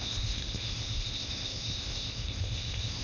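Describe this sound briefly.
Male Japanese rhinoceros beetle mating, making creaking 'gyu gyu' squeaks by vibrating its body and antennae, over a steady chorus of crickets.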